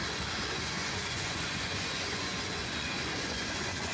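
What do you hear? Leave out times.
Freight train cars rolling past.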